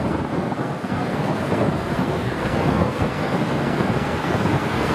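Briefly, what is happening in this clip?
Steady rush of the swollen River Irwell in flood, fast brown water running high, with wind blowing on the microphone. The rushing changes in character a few times across the stretch.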